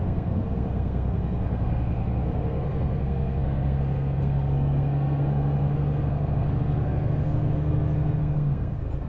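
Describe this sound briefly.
City bus running, heard from inside the passenger cabin.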